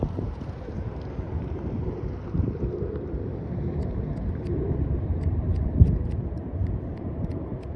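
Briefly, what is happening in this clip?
Wind buffeting the microphone over a low rumble of passing traffic.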